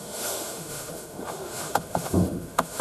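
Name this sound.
steering-wheel buttons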